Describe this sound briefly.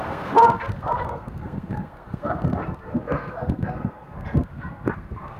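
A group of dogs at play, with repeated barks and yips coming in several bouts.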